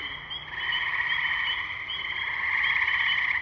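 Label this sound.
tree frog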